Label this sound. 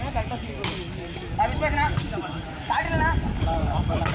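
volleyball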